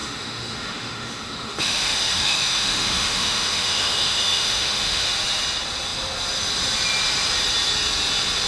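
Steady hiss with no distinct events. It steps up abruptly in level and brightness just under two seconds in, then holds steady.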